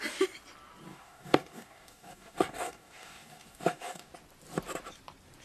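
Steel cleaver chopping cured pork into small cubes on a wooden chopping board: single sharp knocks on the board, roughly one every second, unevenly spaced.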